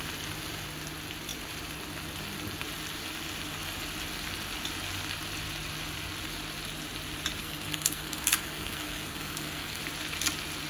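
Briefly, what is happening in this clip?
Ground-meat patty and potato chips frying in oil in a pan, a steady sizzle with a few light clicks and taps.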